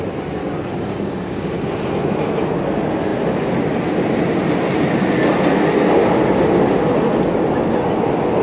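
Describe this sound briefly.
Dominator, a Bolliger & Mabillard floorless steel roller coaster, its train rushing along the track with a steady rumble.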